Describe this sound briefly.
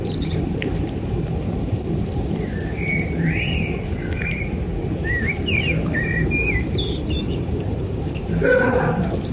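Small birds chirping in clusters of short, arching notes over a steady low hum of outdoor background noise.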